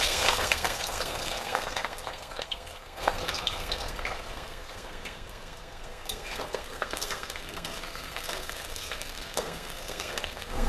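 Sliced onions hitting hot oil in a kadai: a sudden loud sizzle that settles into steady frying with scattered crackles, picking up again about three seconds in.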